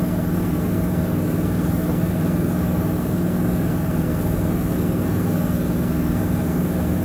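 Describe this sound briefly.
Piper Super Cub's piston engine and propeller running steadily in flight, heard from inside the cockpit as an even, unchanging drone.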